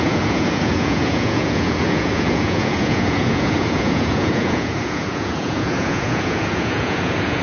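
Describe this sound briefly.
Steady rushing of a rocky stream, white water pouring and splashing down between boulders.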